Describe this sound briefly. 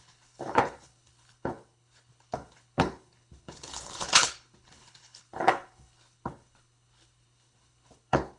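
Oversized oracle cards being shuffled by hand: about a dozen irregular bursts of card rustling and slaps, some with sharp clicks.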